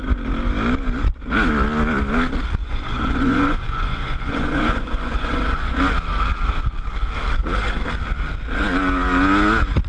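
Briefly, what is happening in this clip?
Honda CR250 two-stroke dirt bike engine revving on a trail ride.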